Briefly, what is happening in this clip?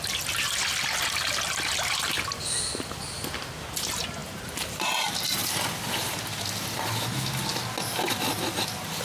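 Steel wok on a wood-fired clay stove with chopped chickpea spinach being tipped in from a steel plate.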